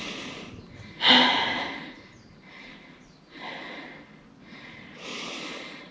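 Heavy, laboured breathing of a hiker winded from a long uphill climb. There are four deep, noisy breaths about a second and a half apart; the second is the loudest, with a bit of voice in it.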